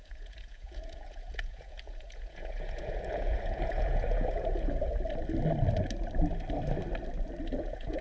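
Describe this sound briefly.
Underwater sound of a snorkeller moving through the water.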